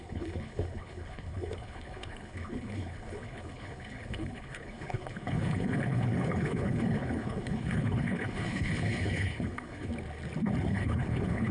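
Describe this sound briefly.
Underwater ambience: steady rushing water noise with swells of gurgling bubbles.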